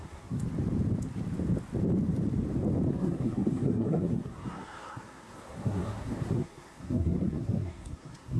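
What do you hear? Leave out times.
Wind buffeting the microphone in irregular gusts, low and rumbling.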